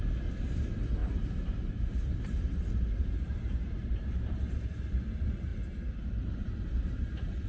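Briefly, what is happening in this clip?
Long freight train of open-top wagons rolling past close by.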